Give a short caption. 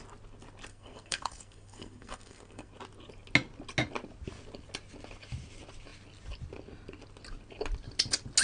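Close-up eating sounds of two people eating fried chicken and boiled pork leg by hand: chewing, lip smacking and finger sucking. A spoon clinks on plates now and then, giving scattered sharp clicks.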